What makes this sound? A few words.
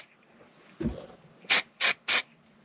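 spray can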